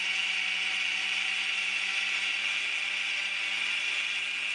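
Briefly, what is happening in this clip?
Electric mixer grinder (mixie) running at full speed, grinding coconut, green chillies and roasted gram into chutney: a steady, loud motor whine with a low hum beneath.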